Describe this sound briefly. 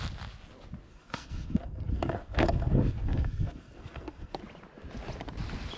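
Footsteps of a person walking on a wet, muddy path, irregular scuffs and knocks, with wind rumbling on the microphone.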